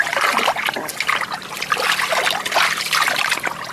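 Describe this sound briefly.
Hands groping and sloshing through shallow muddy water, with irregular small splashes and wet slaps.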